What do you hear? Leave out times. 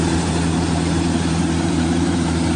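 Rice combine harvester's engine running steadily as the machine cuts rice, a constant, even drone without breaks.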